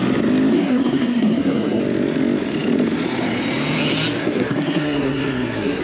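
KTM 300 EXC TPI two-stroke enduro engine revving up and down under the rider's throttle while riding a dirt motocross track.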